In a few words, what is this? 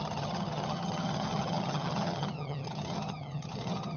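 truck engine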